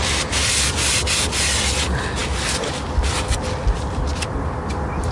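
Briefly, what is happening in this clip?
A shop rag rubbing over the steel spindle of a Dexter 5,200 lb trailer axle as it is wiped clean, in uneven repeated strokes.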